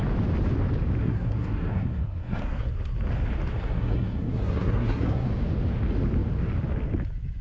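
Wind buffeting the camera microphone, mixed with the rumble of a downhill mountain bike running over the trail. It eases for a moment about seven seconds in.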